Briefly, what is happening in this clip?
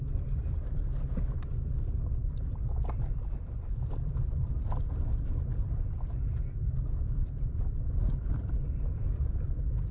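A vehicle driving on a dirt forest road: steady low engine and road rumble with scattered clicks and rattles throughout.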